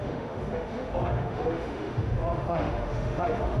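Men talking in a gym, the words not clearly made out, ending with a shouted "Vai!"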